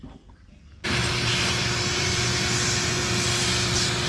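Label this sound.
vacuum cleaner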